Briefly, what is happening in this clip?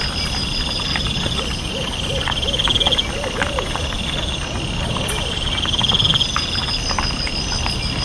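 Night insects trilling in regular repeated phrases, over the rustling and snuffling of wild boar rooting and feeding on scattered grain.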